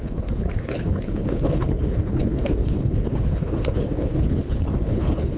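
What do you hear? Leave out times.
Mountain bike descending a dirt trail: tyres rumbling over the ground and wind buffeting the microphone, with frequent short rattles and knocks from the bike over bumps. It grows steadily louder as the bike gathers speed.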